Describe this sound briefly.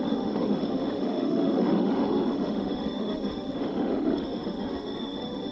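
A train passing at speed over a level crossing.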